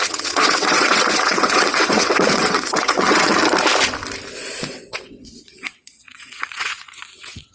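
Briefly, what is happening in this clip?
Homemade cardboard toy truck pulled by a strap over gravel.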